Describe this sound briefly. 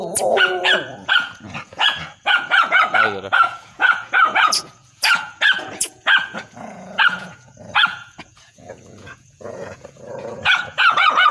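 Dog barking in quick runs of short, sharp barks.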